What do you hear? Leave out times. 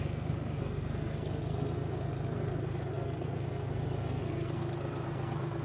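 John Deere 5050D tractor's three-cylinder diesel engine running steadily under load while pulling a plough, heard close from the driver's seat.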